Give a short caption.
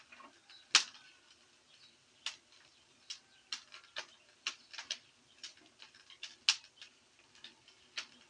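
Small wood fire crackling under a stack of wooden beehive boxes, burning to scorch the hive.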